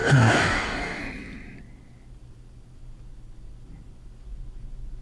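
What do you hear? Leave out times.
A man's audible sigh.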